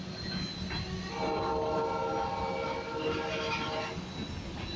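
Loaded hopper cars of a freight train rolling past close by, a steady rumble of wheels on rail, while a train horn sounds one long blast of about three seconds, starting about one and a half seconds in.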